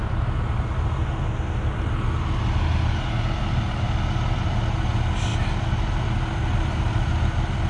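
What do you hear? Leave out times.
Steady low rumble of idling vehicle engines and road traffic, with a constant low hum.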